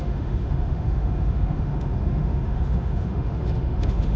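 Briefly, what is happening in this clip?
A car driving, heard from inside the cabin: a steady low rumble of engine, tyre and road noise on wet pavement.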